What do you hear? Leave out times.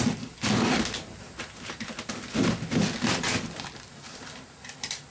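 Cardboard parcel being handled: irregular short bursts of scraping and rustling cardboard and packing.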